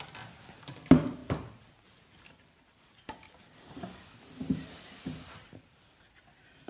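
Scattered wooden knocks and light clatter as cut pieces of timber are handled and set down on a table saw, the loudest knock about a second in; no motor is running.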